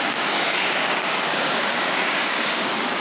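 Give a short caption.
Light rain falling on wet pavement.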